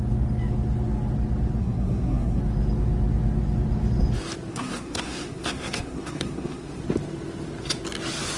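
A steady low electrical hum that stops abruptly about four seconds in. It gives way to irregular crinkling and rustling clicks as a hand grabs a muffin in its paper case.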